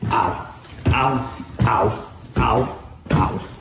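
A dog barking repeatedly: five short barks, evenly spaced under a second apart.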